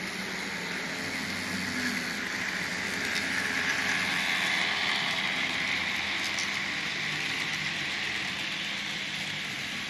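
Model electric train running on sectional track: a steady rumble of wheels and motor that swells as the freight cars pass close by about halfway through, then slowly eases off.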